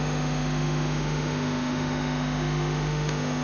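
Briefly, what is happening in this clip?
Steady electrical mains hum: one low tone with a stack of evenly spaced overtones, unchanging.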